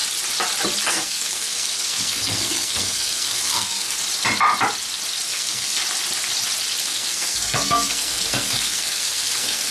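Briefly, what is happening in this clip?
King prawns sizzling steadily in hot olive oil in frying pans, with scattered clinks and scrapes of a fork and a spatula turning them against the pans.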